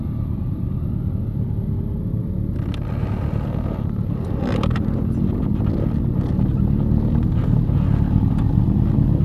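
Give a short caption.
Motorcycles riding past one after another, engines rising in pitch as they accelerate away, over a steady engine hum.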